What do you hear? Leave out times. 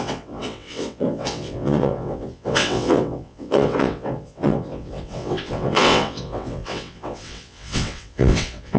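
Irregular clicks, clanks and knocks of metal parts being handled as a toothed drive belt and pulley are fitted onto a snow-bike jackshaft.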